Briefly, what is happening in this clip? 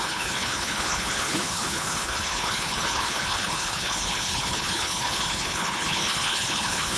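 Automatic in-line PCB depaneling router running.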